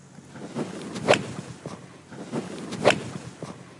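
A golf iron strikes the ball with a sharp, solid click; a second, similar click comes about two seconds later.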